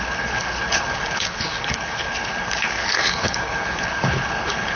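Flexible silicone mold being peeled and popped off a cured epoxy resin trinket dish, with a few sharp clicks and light knocks of the hard resin against the rubbery mold, the loudest about three seconds in.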